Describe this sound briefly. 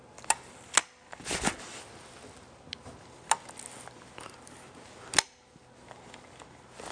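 Scattered sharp clicks and knocks of fishing tackle being worked from a bass boat's front deck.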